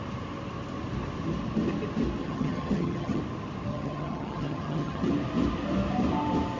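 Sydney Trains Waratah B set double-deck electric train departing, its carriages rolling past at low speed. There is an irregular low rumble and clatter from the wheels and running gear, with a steady high hum underneath.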